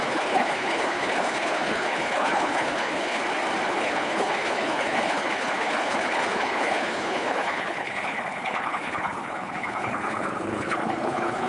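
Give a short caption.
A level-crossing warning bell chimes in a repeating pattern.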